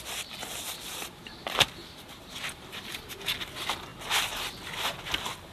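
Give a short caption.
Sheets of thin lavash flatbread being handled and laid on a metal tray.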